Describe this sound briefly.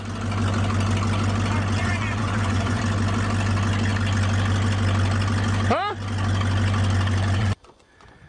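Old Oldsmobile sedan's engine idling steadily.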